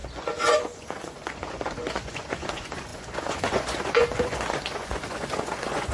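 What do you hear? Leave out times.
Two metal clanks, each ringing briefly, as a metal grill grate is handled and lifted off a fire pit.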